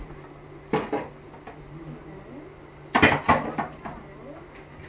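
Kitchenware being put away: two light knocks about a second in, then a louder cluster of clattering knocks and clinks about three seconds in, like dishes and a cupboard door.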